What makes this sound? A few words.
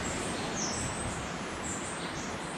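bird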